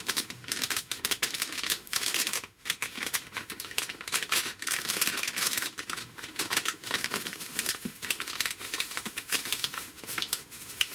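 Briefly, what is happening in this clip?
Plastic packaging crinkling and rustling as it is handled: a bubble-wrap pouch and small plastic bags being pulled from the box, a dense run of small crackles.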